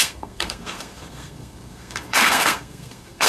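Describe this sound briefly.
Clothing rustling and rubbing as layers are pulled on and adjusted at the waist.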